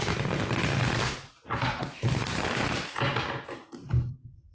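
A deck of tarot cards being riffle-shuffled by hand: two long runs of rapid flicking cards, followed by shorter clatters as the halves are pushed together and bridged.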